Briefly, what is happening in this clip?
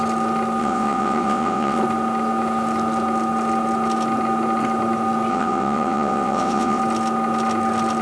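A steady mechanical hum made of several fixed tones.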